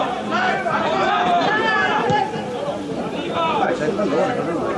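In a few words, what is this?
voices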